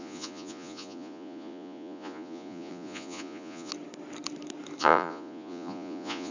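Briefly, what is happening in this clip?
Hand patting and pressing ragi dough flat on a flour-dusted round rolling board: soft pats and light rubbing.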